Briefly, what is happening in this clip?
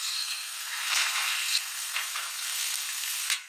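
Battered duck pieces deep-frying in a wok of hot oil, a steady sizzle.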